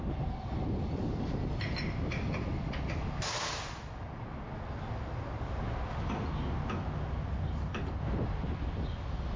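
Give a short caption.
Semi-truck diesel engine running steadily.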